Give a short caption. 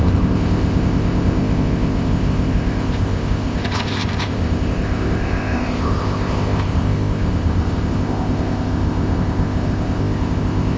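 JCB Pothole Pro's diesel engine running steadily.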